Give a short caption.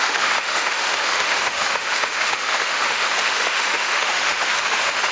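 Large theatre audience applauding steadily, a dense, even sound of many hands clapping.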